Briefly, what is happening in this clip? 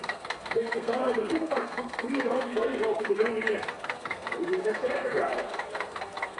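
Vintage tractor engine idling with an even knocking beat, under almost continuous talking.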